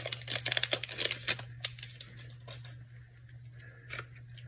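Clear plastic packet crinkling and tearing open in the hands: dense crackling for about two seconds, then fewer, sparser crackles.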